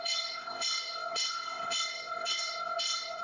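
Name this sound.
temple bell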